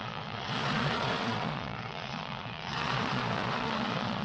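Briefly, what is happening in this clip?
Monster truck's supercharged V8 engine revving hard in throttle bursts, very loud.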